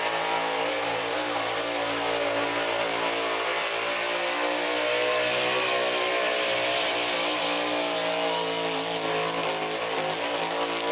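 Ford pulling pickup's engine running hard at high revs under load, pulling a sled down the track. The pitch holds fairly steady, wavering slightly, and gets a little louder around the middle.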